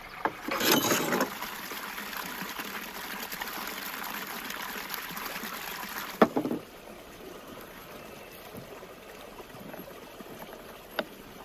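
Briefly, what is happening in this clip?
Kitchen preparation sounds: scattered knocks and clinks of utensils and dishes.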